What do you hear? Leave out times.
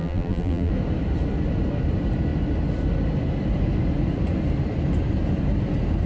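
Steady cabin noise inside a Spirit Airlines Airbus A320-family jet on final approach: a loud, even rumble of jet engines and airflow.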